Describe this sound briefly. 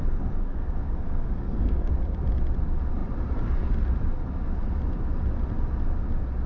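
Steady road and engine noise inside a moving car's cabin: a continuous low rumble of tyres and engine under a lighter hiss.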